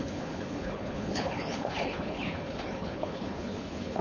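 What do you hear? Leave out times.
A sugar glider chewing and crunching food, heard as faint, irregular small clicks and crackles.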